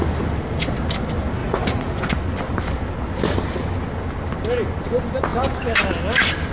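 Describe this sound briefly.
Tennis balls being struck with rackets and bouncing on the court: a series of sharp, irregularly spaced hits.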